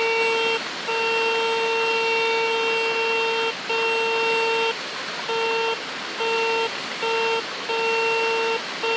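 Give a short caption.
Metal detector giving its target tone over the dug hole.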